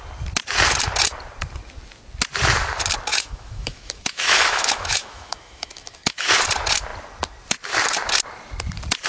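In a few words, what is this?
rifle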